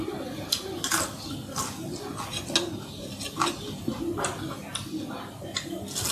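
Close-miked chewing of food, with irregular crisp clicks and wet mouth smacks, about one to two clicks a second.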